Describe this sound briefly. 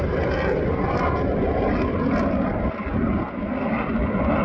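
F-22 Raptor fighter jet flying past, its twin afterburning turbofan engines giving a loud, steady roar.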